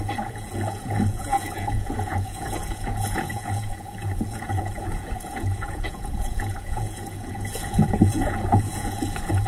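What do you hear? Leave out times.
Water rushing and splashing along the hull of a small SCAMP sailboat under sail, with wind gusting on the microphone.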